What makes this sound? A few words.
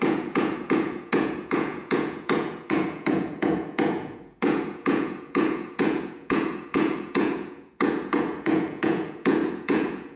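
hammer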